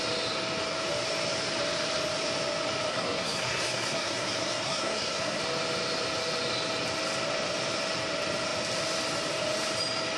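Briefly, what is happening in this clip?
A milling machine runs while a spiral end mill cuts a flat of a hexagon on a metal fitting held in a lathe chuck on a rotary table. It makes a steady, unbroken machining noise with a constant hum.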